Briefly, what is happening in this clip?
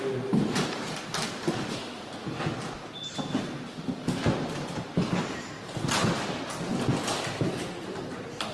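Indistinct talking of visitors in a large hall, with scattered short knocks and thuds.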